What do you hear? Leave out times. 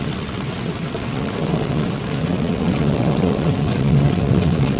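Steady rain falling through a thunderstorm.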